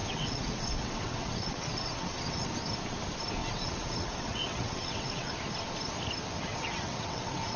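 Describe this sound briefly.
Steady, high-pitched chorus of insects, with a lower ticking call repeating at an even pace and scattered short chirps.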